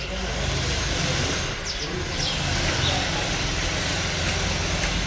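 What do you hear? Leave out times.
Outdoor ambience: steady low wind rumble on the microphone, with faint distant voices and a few short high chirps.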